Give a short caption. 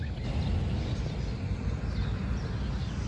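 Outdoor ambience.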